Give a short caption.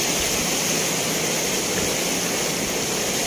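Floodwater rushing steadily, an even, unbroken noise.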